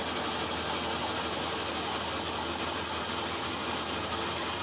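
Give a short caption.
Cotton-cleaning machine running steadily alongside a tractor engine: a dense, continuous mechanical noise with a steady engine hum.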